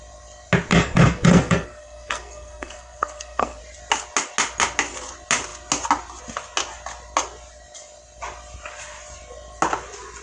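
Metal spoon clicking and scraping against a plastic measuring cup and bowl while condensed milk is scraped out onto shredded coconut: a run of separate sharp clicks. A cluster of loud thumps comes about half a second in.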